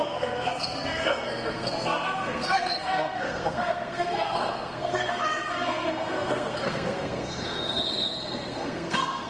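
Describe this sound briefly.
Basketball game in a gymnasium: a basketball bouncing on the hardwood court, with spectators and players talking and calling out, all echoing in the large hall.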